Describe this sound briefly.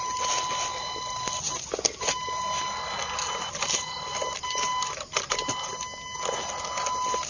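RC rock crawler's electric drive giving a steady high whine as it creeps along at low throttle, with crackling and scraping as its tyres climb over dry leaves and rock.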